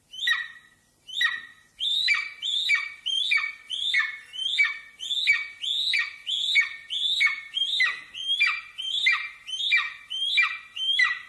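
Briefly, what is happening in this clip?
Golden eagle chick calling over and over.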